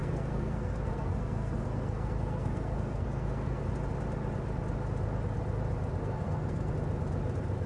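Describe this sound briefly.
Cessna 206H's six-cylinder Lycoming IO-540 engine and propeller running steadily at low power during a ground run-up check, heard from inside the cabin. Its note eases slightly lower as the RPM is brought down from about 1,140 to 1,030.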